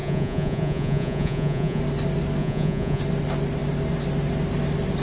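Steady electrical hum from an appliance or motor, a low drone with a few fixed higher tones, with faint short high ticks now and then.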